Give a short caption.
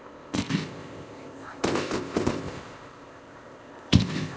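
Aerial firework shells bursting: about eight sharp bangs.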